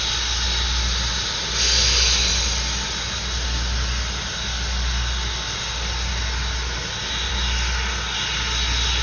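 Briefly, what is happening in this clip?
Norfolk & Western 475, a 4-8-0 steam locomotive, standing and hissing steadily.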